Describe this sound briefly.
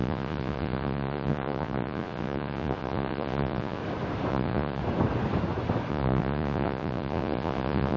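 Moving passenger train heard from on board: a steady rushing noise of wheels running on the rails, with wind buffeting the microphone.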